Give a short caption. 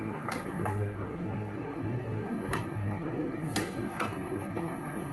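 A General Electric VG2063 VHS VCR clicking.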